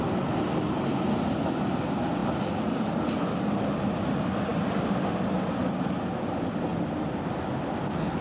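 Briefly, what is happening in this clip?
Steady rumbling vehicle noise: a Wuppertal Schwebebahn suspension railway car running along its overhead steel girder track, blended with street traffic.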